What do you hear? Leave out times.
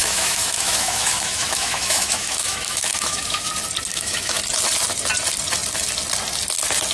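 Kitchen work: scattered clicks and clinks of metal utensils against a pan, over a steady hiss.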